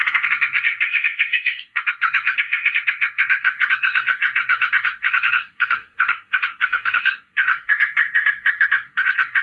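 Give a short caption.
Female yellow-vented bulbul giving its agitated call, the call used to draw a male, as a rapid chatter of notes.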